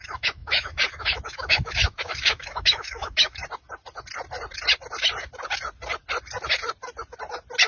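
Chukar partridges calling: a rapid, unbroken run of short, sharp chuk notes, about three or four a second.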